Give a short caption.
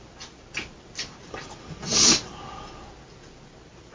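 Chopsticks tapping and clinking against ceramic bowls and plates at a laden table, in scattered clicks.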